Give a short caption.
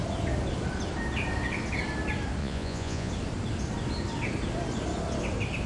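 Yellow-vented bulbuls and other birds calling in the trees.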